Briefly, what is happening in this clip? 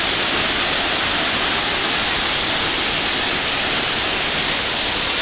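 Steady rushing of a rocky river waterfall, white water pouring over rock ledges with an even, unbroken noise.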